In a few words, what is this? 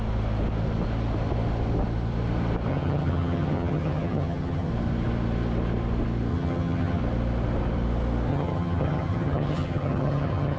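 outboard motor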